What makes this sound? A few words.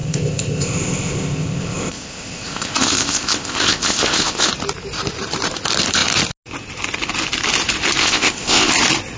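plastic bag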